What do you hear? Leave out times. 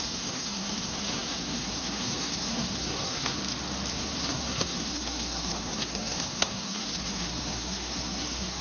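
Gopchang (intestines) frying on a flat iron griddle: a steady sizzle with scattered small pops. A low steady hum runs underneath.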